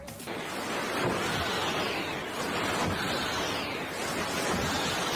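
Wind rushing over the microphone in paragliding flight, swelling three times into louder whooshes at fairly even intervals.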